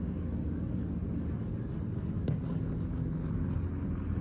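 Steady engine drone with a low hum, and one sharp click about two and a half seconds in.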